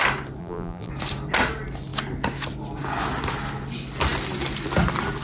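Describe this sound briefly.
A couple of sharp knocks.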